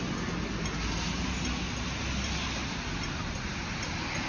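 Steady street traffic noise: a low rumble of road vehicles running past a pedestrian crossing.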